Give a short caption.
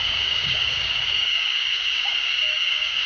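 Chorus of Ezo spring cicadas (Terpnosia nigricosta): a steady, high, noisy buzz, loud enough to drown out birdsong.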